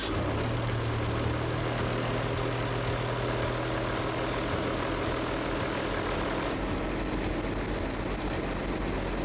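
Airboat engine and propeller idling steadily just after starting, warming up.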